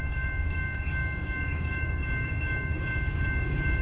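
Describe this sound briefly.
A Metra commuter train, a diesel locomotive pulling bilevel passenger coaches, approaching and passing along the platform.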